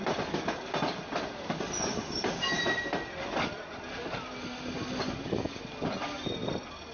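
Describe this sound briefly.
Passenger coaches rolling slowly past: a steady, irregular stream of wheel clacks and rattles as the wheels run over rail joints and the level crossing.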